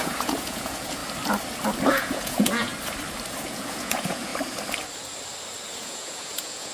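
A flock of domestic ducks quacking and calling in short, scattered calls on a shallow stream. The calls stop about five seconds in, leaving only a faint steady hiss.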